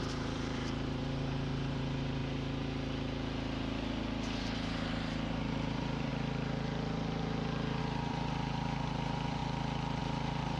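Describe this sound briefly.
The Biltema CST 7113 snowblower's 375 cc Loncin single-cylinder four-stroke engine running steadily, with small shifts in pitch.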